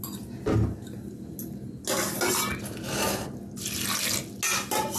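Water poured into a pressure cooker pot full of leaves, splashing in three spells. Before the pouring, a metal spoon clinks once against the pot about a second in.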